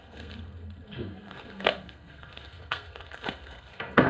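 Plastic parcel wrapping crinkling and tearing in short bursts as it is pulled open by hand, the loudest rip near the end.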